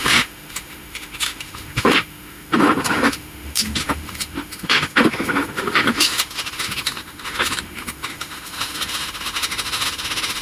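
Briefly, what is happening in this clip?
Hard 3D-printed plastic parts clicking and knocking together as they are fitted by hand, with small metal hardware (a nut and a threaded rod) rattling against them.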